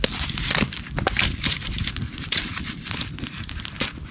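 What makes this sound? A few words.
handling noise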